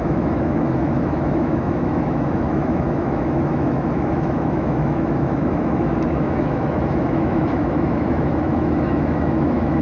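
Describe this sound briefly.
Steady cabin noise of a Boeing 737-900ER in its climb, heard from a window seat: the CFM56-7B turbofans running evenly under climb power, with a thin steady high whine above the low noise.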